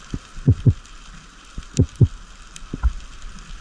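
Underwater recording during a freedive descent: muffled low thumps come in two close pairs, the pairs a little over a second apart, with a few fainter ones, over a faint steady hiss of water.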